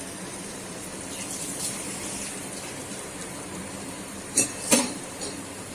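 Moong dal vadas deep-frying in hot oil in an iron kadai, a steady sizzle, with three sharp clinks of metal utensils: two close together about two-thirds of the way in and one near the end.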